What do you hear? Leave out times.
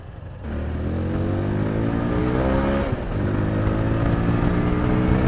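TVS Apache RTR 160 4V's single-cylinder engine accelerating hard.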